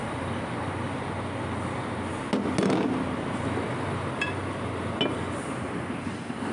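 Broken metal pieces knocking and clinking together as they are handled on a concrete floor: a clatter about two and a half seconds in, then two short ringing clinks, over a steady background noise.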